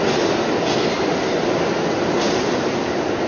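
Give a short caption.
New York City subway C train running through an underground station, heard from inside the car: a steady rumble of wheels and motors with a faint steady whine. Several sharp clicks come through at uneven intervals.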